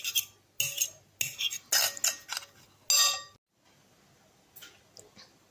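A metal fork clinking against a bowl while beating raw eggs: a quick run of taps and scrapes in clusters, the loudest near the end, stopping about three and a half seconds in. A few faint clicks follow shortly before the end.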